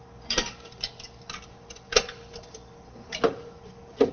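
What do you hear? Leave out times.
A trim ring being fitted into a recessed wall cabinet: a handful of sharp clicks and light knocks, irregularly spaced, as the frame is pressed and seated into the opening.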